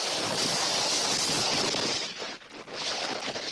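Gusty tropical-storm wind buffeting the nest cam's microphone, a steady rushing noise that eases briefly a little over halfway through and then picks up again.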